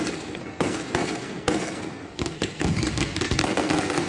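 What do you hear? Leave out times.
Fireworks going off: aerial shells bursting in rapid, overlapping bangs and crackles.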